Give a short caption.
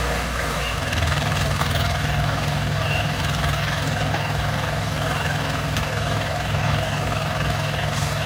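Engine of a rail-mounted track maintenance machine running steadily.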